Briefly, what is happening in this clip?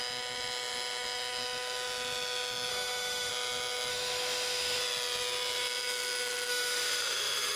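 Align Trex 600 radio-controlled nitro helicopter in forward flight, its OS 55 glow engine and rotors running with a steady high whine.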